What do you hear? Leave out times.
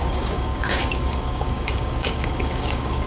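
Close-up eating sounds of Cookie-O ice cream sandwiches, soft chocolate cookies around vanilla ice cream, being bitten and chewed.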